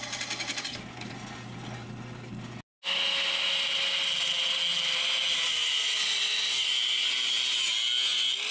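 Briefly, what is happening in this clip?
Small benchtop drill press running with its bit cutting through a steel flat bar: a steady motor hum under rough grinding of the bit.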